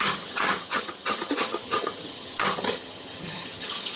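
Chef's knife chopping soft thawed tomato on a plastic cutting board: a handful of sharp, irregular knocks, the loudest about half a second, one second and two and a half seconds in. Under them runs a steady high hiss from onions frying in the pan.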